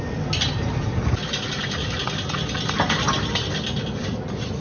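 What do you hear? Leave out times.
Street noise.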